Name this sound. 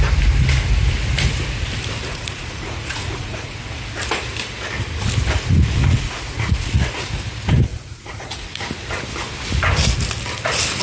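microphone rumble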